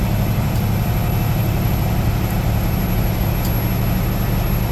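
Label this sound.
truck engine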